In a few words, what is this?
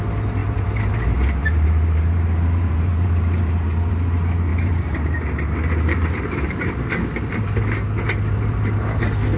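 heavy machinery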